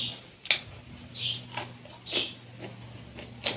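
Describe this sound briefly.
A person chewing food with the mouth close to the microphone: soft wet smacks and small clicks.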